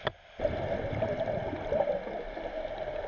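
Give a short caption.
Turbulent waterfall water churning and gurgling, heard underwater through the camera's housing.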